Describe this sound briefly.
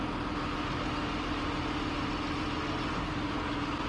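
John Deere tractor's six-cylinder diesel engine running steadily while working the front loader, with the uneven, croaking note of its failing regenerated injectors over-fuelling since the engine's power was raised.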